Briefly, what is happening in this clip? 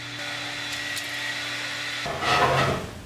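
Plastic rolling pin rolling cookie dough flat on a wooden cutting board: soft rubbing with scattered light knocks of the pin on the board.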